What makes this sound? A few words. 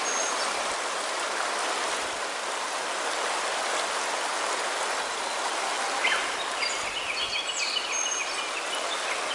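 stream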